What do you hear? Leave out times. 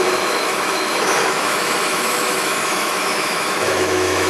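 Milling machine running with an end mill cutting a slot in a small metal part: a steady mechanical whine with a constant tone.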